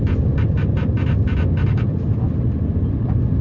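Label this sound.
boat engine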